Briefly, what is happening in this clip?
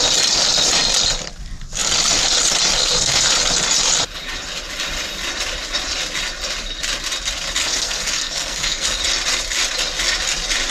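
Acorns rattling and clinking against a metal wok-style pan as they are stirred and tossed with tongs while frying. The rattle goes on in stretches with a few abrupt breaks and an occasional sharp click.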